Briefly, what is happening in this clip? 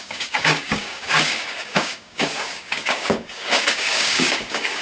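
Packaging being handled: cardboard box flaps and polystyrene foam packing blocks knocked, shifted and slid against each other, giving many sharp knocks and thuds with longer stretches of rubbing and scraping.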